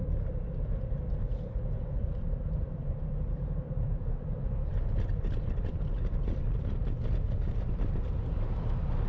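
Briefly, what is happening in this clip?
Wind rushing over the microphone and road rumble while riding a bicycle through city streets, with a steady hum and scattered clicks and rattles.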